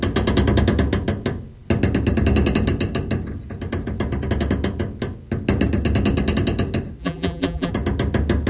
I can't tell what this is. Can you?
Metal Ripple - Gearlike
Rippling sound from a metal vent that has rhythm of gear movement